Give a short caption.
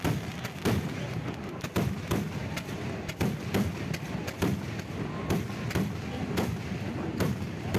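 Fireworks display.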